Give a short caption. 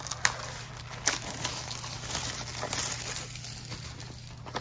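Plastic shrink wrap being torn off a cardboard trading-card box and crinkled by hand, crackling with many sharp clicks.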